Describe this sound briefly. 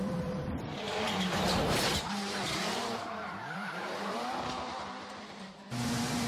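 Ford Fiesta rally car driven hard in a drift, its engine rising and falling in pitch with the throttle while the tyres skid and squeal on the tarmac.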